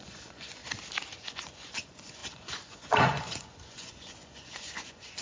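A deck of large paper cards being leafed through by hand, with faint flicks and rustles of card against card, and one sharper knock about halfway through.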